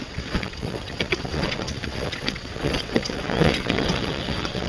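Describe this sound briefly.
Boots scuffing and crunching on loose dirt and rock, with scattered small knocks, as a Suzuki Z400 ATV is pushed and wrestled by hand; low wind rumble on the microphone underneath.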